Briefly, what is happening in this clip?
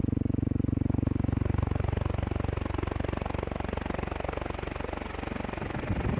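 Leslie Locke DF-361 ceiling fan heard up close.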